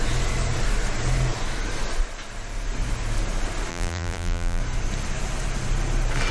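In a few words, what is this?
car engine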